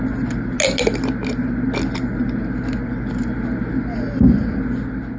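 Small handling noises of kitchenware over a steady low hum: two sharp clicks about half a second in, a few lighter ticks, then one thump about four seconds in.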